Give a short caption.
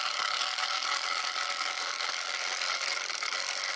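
Cordless impact driver driving a 4½-inch Hillman Power Pro star-drive wood screw into a green treated 4x4 without pre-drilling.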